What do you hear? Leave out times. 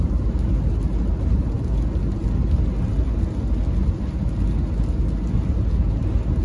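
Steady low rumble of a car driving on a wet road, heard inside the cabin, with rain on the car.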